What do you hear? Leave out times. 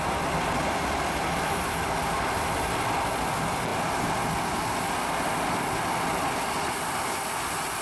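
Jet airliner turbofan engines running: a steady, loud rush with a constant high-pitched whine over it.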